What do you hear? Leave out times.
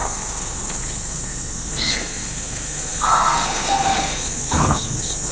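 Forest insect chorus.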